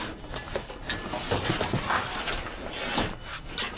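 A long rod dragged out of a tangle of network cables and scrap in a skip: rustling, scraping and rubbing, with many short light knocks and clicks.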